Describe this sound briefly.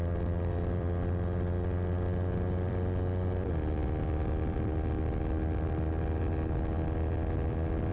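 Yamaha R15 V3's 155 cc single-cylinder engine running through a LeoVince GP Corsa carbon short exhaust while riding at speed. The engine note holds steady.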